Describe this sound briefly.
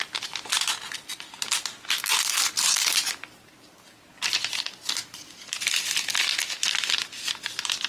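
Plastic blind-bag packaging being handled and torn open, with dense bursts of crinkling and tearing.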